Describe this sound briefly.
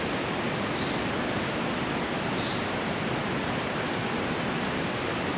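Steady, faint hiss of background noise from a home recording microphone, with a few soft ticks.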